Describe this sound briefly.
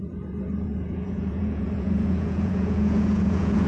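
A motor vehicle approaching and passing close by.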